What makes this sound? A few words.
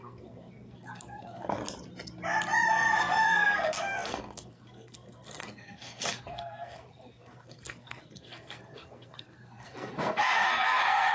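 rooster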